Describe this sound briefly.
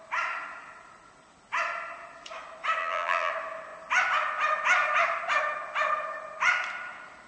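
West Siberian laikas barking at bay on moose: runs of rapid, high barks with short pauses between them, kept up throughout, holding the moose and marking where they are for the hunter.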